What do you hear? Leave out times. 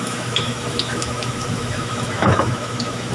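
Sweet potato pancakes frying in hot oil in a wok.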